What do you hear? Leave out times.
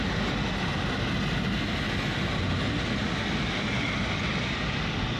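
Steady noise inside a car moving through heavy rain: rain on the body and windscreen together with tyres hissing on the wet road.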